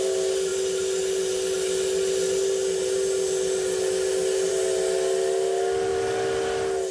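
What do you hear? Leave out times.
Steam whistle of the C56 steam locomotive C56 15 blowing one long, loud blast, a steady chord of several tones.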